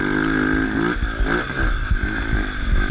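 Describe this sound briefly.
Enduro dirt bike engine heard from the rider's seat, revving up and dropping back again and again through gear changes and throttle on the dirt track. Knocks and rattles from the bike over rough ground run throughout.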